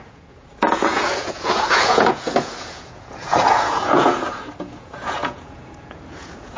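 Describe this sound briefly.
Timber boards being slid out and shifted against one another, with two stretches of scraping and rubbing wood and a few sharp knocks of board on board.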